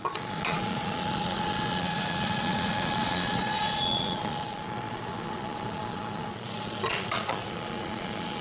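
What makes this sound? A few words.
table saw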